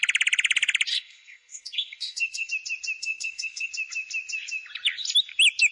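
Birds chirping: a fast high trill about a second long, then a run of quick, evenly spaced high chirps, louder near the end.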